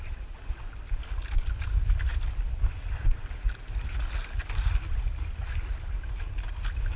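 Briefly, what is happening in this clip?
Wind buffeting the microphone in a steady low rumble, with water lapping against a small wooden outrigger boat's hull on a swell.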